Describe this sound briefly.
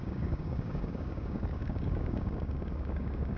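1937 Matchless Model X's side-valve V-twin engine running steadily under way, a deep continuous rumble mixed with wind rush.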